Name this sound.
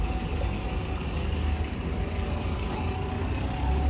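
bus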